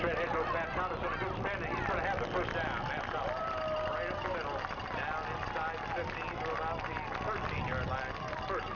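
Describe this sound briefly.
Overlapping voices of spectators chatting near a camcorder's built-in microphone, no single voice clear.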